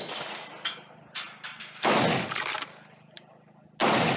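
Two gunshots about two seconds apart, one about two seconds in and one near the end, each with a short echoing tail. Between them come quieter sharp clicks and clatter.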